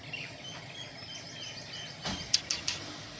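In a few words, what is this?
bird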